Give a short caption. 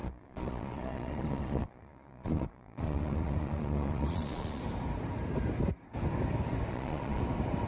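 XPT passenger carriages rolling past at low speed, wheels rumbling steadily on the rails.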